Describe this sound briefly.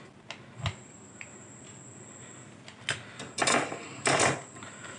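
Small clicks and taps of multimeter probes and fingers on a circuit board as the legs of a soldered IC are checked for shorts.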